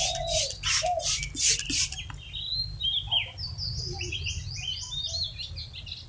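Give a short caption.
Small birds calling.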